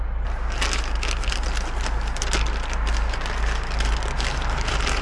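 Close handling noise: a dense run of rustles and clicks begins about half a second in, over a steady low hum.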